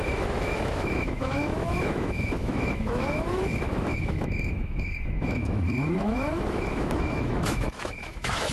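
Sport motorcycle engine revving hard under acceleration, its pitch climbing and dropping back several times as it shifts up, with heavy wind rush over the helmet microphone. A faint high beep repeats about three times a second. Near the end the engine note drops off and a short burst of hiss follows.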